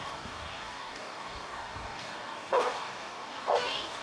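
A dog in protection (defence) training barks twice near the end, about a second apart. Each bark is short and sharp.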